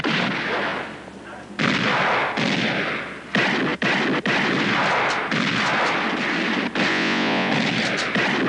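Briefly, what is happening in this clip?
Staged movie gunfire.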